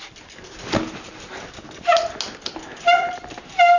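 Rim brake on a bicycle's front wheel squealing in three short squeaks as the brake is tried, after a knock about a second in: the brakes still squeal after the rims were resurfaced with emery cloth, which doesn't always work.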